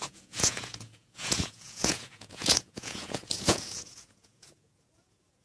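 Rustling, scraping handling noise as the toy figures and the camera are moved about by hand: a run of rough bursts, about one every half second to second, that stops about four seconds in.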